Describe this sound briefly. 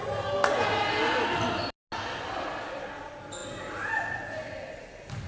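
A basketball bouncing on a wooden gym court during a game, among voices of players and spectators, with the echo of a large sports hall.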